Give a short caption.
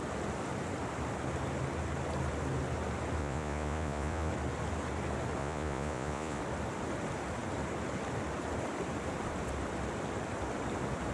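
Mountain creek rushing over rocks in whitewater rapids close to the microphone, a steady, unbroken rush of water.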